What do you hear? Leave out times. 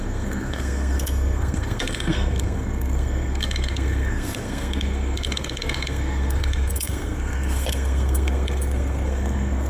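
Fingers and metal rings clinking and scraping on a steel plate as puri is torn and mixed into mutton curry by hand, in short bursts of rapid clicking with single clicks between.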